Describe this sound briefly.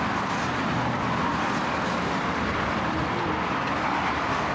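Steady rushing noise of road traffic, an even hiss with no clear engine note.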